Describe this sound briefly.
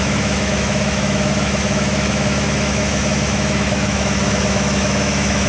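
1962 Allis-Chalmers D10 tractor's four-cylinder engine running steadily at an even speed.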